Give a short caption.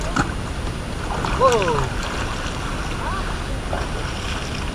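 Water splashing and sloshing in a hot-spring pool as people wade through it and kick it up, over a steady low rumble of wind on the microphone.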